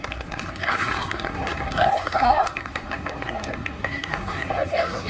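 Voices on a football pitch shouting and calling out during play, several short raised calls over the general noise of the game, with scattered short knocks.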